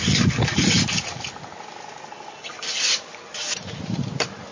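Rough scraping and rubbing strokes, then two sharp knocks near the end.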